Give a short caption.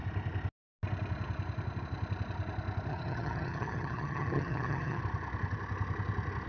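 Allis-Chalmers 7045 tractor's diesel engine running steadily while the tractor works its loader to tip a round bale of hay up on end.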